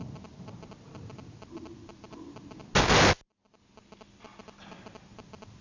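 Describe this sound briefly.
Low, indistinct indoor-arena background with irregular low rumbling.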